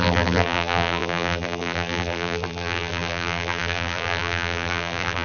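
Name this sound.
stream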